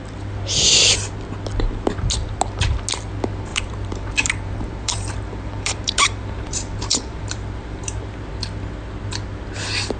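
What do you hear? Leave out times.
Close-miked eating of barbecued chicken wings with melted cheese and rice: wet chewing and lip-smacking, with sharp mouth clicks coming irregularly.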